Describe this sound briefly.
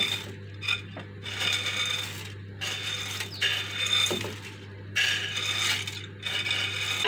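Dry fusilli pasta pouring from a glass bowl into a metal cooking pot, the pieces rattling and clinking against each other and the pot.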